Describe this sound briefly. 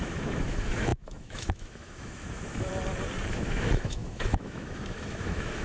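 Wind rushing over an action camera's microphone and mountain-bike tyres rolling on a paved lane while riding.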